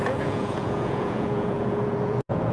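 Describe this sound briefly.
Kenworth T660 semi truck's diesel engine idling steadily.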